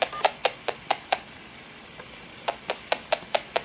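Cat purring, heard as a crackly run of quick clicks, about five a second, in two stretches with a pause between.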